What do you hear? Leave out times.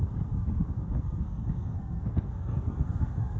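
Wind buffeting the microphone in an open-top convertible at motorway speed, a loud gusting rumble over the car's road and engine noise.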